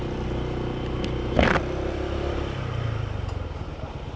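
Honda ADV 160's single-cylinder scooter engine running at low speed, picked up by a helmet mic. A short, loud burst of noise about one and a half seconds in.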